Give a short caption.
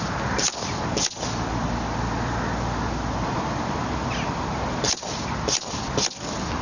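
Air Arms S510 .177 sub-12 ft-lb PCP air rifle firing slugs.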